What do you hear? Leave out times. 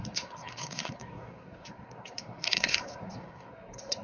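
Sparrows pecking and cracking seed on the ground close to the microphone: a scatter of sharp little clicks and crunches, some coming in quick clusters.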